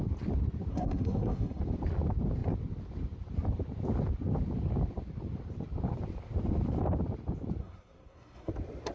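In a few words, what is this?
wind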